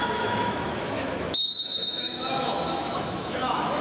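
Referee's whistle blown to start the wrestling bout: one long high blast about one and a half seconds in, over voices and crowd noise echoing in a large hall.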